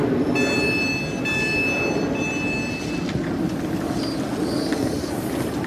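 Electric multiple-unit train starting to pull out of the platform: a steady low rumble, with a high whine of several steady pitches that starts about half a second in and stops about three seconds in.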